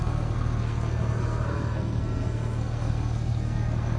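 Consolidated PBY Catalina's twin radial engines droning steadily as it flies low past the crowd, with faint crowd chatter over the top.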